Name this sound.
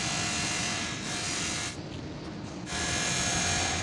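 electric motor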